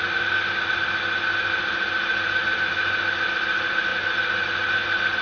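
Electric bike's rear hub motor spinning the raised rear wheel with no load at about 50 km/h, a steady high whine over a low hum. This is the test run for tuning the motor controller's power timing, where the aim is the smoothest, least vibrating and fastest rotation.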